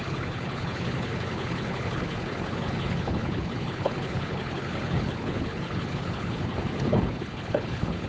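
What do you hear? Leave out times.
A steady low mechanical hum.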